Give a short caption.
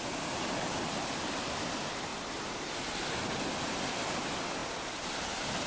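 Small sea waves breaking and washing up over a shingle beach.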